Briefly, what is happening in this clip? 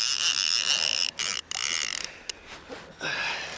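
Fishing reel's drag buzzing in spells as a hooked smoothhound pulls line off.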